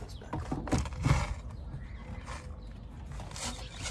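A few knocks and clunks from hands working inside a car's cabin, the loudest about a second in, over a low steady rumble.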